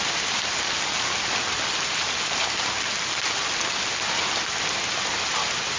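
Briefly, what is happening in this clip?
Heavy rain falling steadily on a tin roof.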